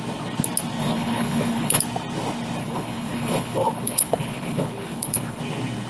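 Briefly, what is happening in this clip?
Computer mouse clicking.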